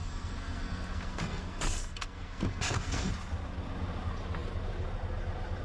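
Scania S770's V8 diesel engine idling steadily, with a few short, sharp clicks and noises between about one and a half and three seconds in.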